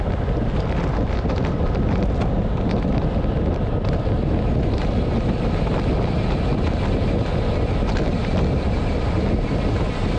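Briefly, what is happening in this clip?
Steady wind rushing over a bike-mounted camera's microphone as a road bicycle is ridden at around 35 to 55 km/h.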